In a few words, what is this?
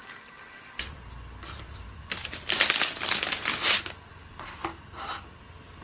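crinkling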